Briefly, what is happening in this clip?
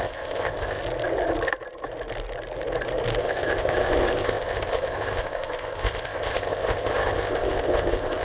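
Mountain bike riding over a dry dirt trail, heard from a camera on the front fork: a steady rumble and rush of the knobby front tyre rolling on dirt, mixed with wind on the camera housing.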